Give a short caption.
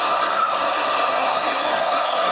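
Small metal-cutting bandsaw running steadily as its blade cuts through metal stock.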